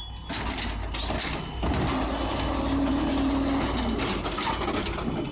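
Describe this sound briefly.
Mack LE garbage truck with an Amrep body running at the curb: a steady low engine rumble with air hisses, and clatter and knocks from its cart-handling gear in several spells.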